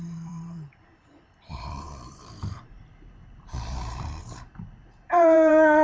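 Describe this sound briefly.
A person making wordless vocal noises.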